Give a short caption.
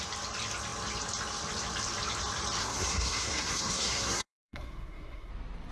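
A couple of sudden knocks and a short wavering animal cry.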